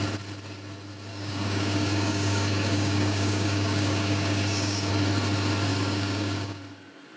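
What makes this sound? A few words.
lathe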